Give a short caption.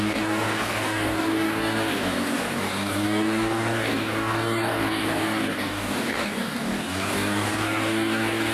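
Bosch Rotak 34R electric lawn mower running and cutting grass: its 1300 W motor and spinning steel blade give a steady hum with a hiss of cut grass.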